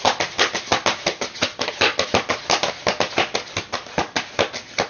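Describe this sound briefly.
A deck of tarot cards being shuffled by hand.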